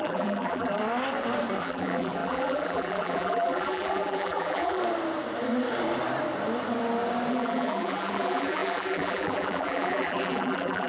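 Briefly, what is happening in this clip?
Two drift cars in a tandem battle: high-revving engines rising and falling in pitch with the throttle, over continuous tyre squeal from the sliding cars.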